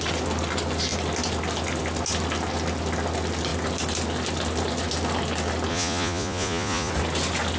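Chicken stew simmering in a pan: a faint, even bubbling with a few scattered small ticks and pops.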